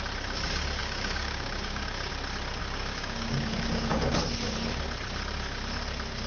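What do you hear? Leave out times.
Truck-mounted rough-terrain forklift's engine running steadily as the forklift is taken off the back of a flatbed trailer.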